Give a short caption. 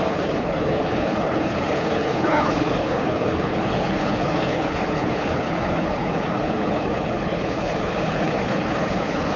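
Steady low rumble and drone of a large container ship passing close by, over wind and water noise.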